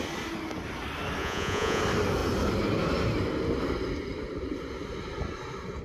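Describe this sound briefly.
Off-road 4x4's engine pulling hard as it drives past close by on a sandy track.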